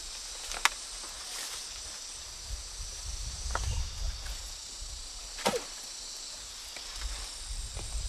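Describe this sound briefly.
A long-bladed knife slashing through grass and banana stems.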